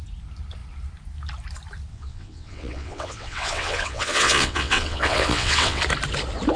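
Shallow muddy water splashing and sloshing, with scattered clicks. It gets louder from about three seconds in, over a steady low rumble.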